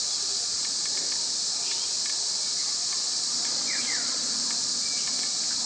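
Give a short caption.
Steady high-pitched chorus of insects.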